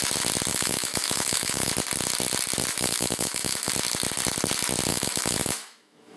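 Ruhmkorff induction coil firing high-voltage sparks between a central bolt and a pie-tin ring (a home-made lightning wheel): a loud, dense, rapid crackle that cuts off suddenly about five and a half seconds in.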